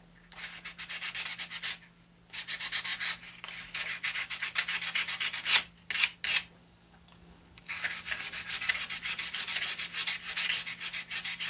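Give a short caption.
A steel molding-plane iron is hand-sanded on 400-grit sandpaper.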